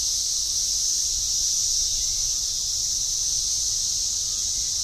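Chorus of Brood X periodical cicadas: a steady, high-pitched drone with no breaks.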